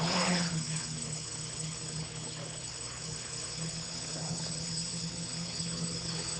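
Drone's motors and propellers spinning up with a rising whine in the first half-second, then holding a steady, high buzzing hum as it flies.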